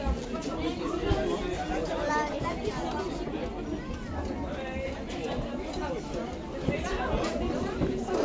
Rambouillet, France - Skating rink
the waiting room of a small skating rink. It's completely crowded.